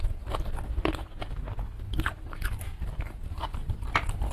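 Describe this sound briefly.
Close-miked chewing and biting as a person eats a spicy smashed fried chicken wing (ayam geprek) with rice by hand. Dense, irregular mouth clicks and smacks continue without pause.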